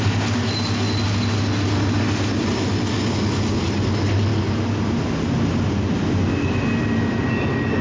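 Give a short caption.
Freight train passing on a curve.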